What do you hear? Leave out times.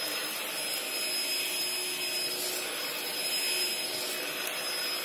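Kenmore DS4020 cordless stick vacuum's motor running with a steady high whine.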